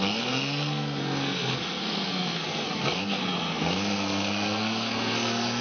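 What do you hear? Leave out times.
Cummins diesel engine of a mega truck working hard in deep mud.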